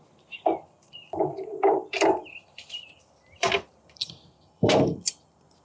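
Small metal pump parts and hand tools being handled and set down on a metal workbench: a string of sharp clicks and knocks spaced irregularly, with brief handling noise between them.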